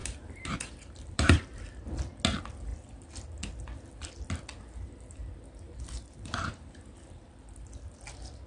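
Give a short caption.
A metal spoon and chopsticks clicking and tapping against a ceramic bowl as instant noodles are stirred and lifted in their broth, with soft wet sounds of the noodles. The clicks are sharp and irregular, a few of them much louder than the rest.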